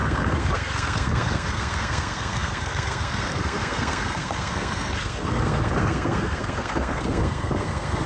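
Wind buffeting the microphone over the rumble of a moving vehicle on a rough dirt road.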